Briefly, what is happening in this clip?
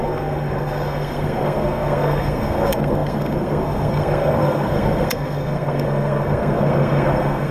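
Military helicopters flying overhead at a distance, a steady drone of engines and rotors that grows slightly louder.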